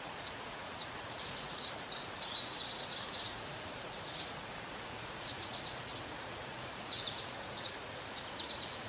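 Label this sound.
chipping sparrow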